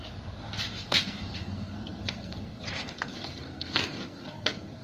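Irregular small clicks, taps and short scrapes of hand tools being handled on a workbench, with a sharper click right at the start, over a low steady hum.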